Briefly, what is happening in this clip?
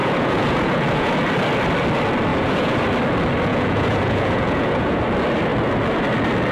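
Motorcycle riding at speed heard from an onboard camera: loud, distorted wind rush over the microphone, with a faint whine from the engine underneath.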